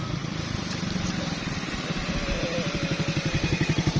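A small engine running with a rapid, even beat that grows louder toward the end.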